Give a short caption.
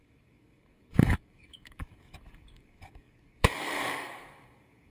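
Handgun shots at an indoor range.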